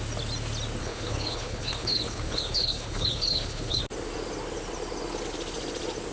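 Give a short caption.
Dusk bush ambience: a steady chorus of frogs and insects with a fast high cricket-like pulsing.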